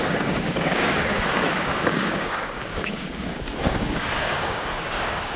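Rushing hiss of skis sliding over snow, with wind buffeting the camera microphone; it swells and eases, with a light knock about four seconds in.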